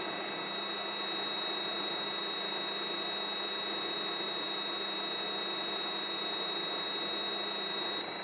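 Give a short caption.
Steady hiss with a thin, high-pitched whine and a faint hum under it, unchanging throughout: the background noise of an old film soundtrack, with no blast or other event heard.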